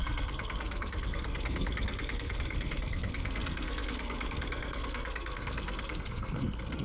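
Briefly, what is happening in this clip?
Mahindra Yuvraj 215 tractor's single-cylinder diesel engine running steadily.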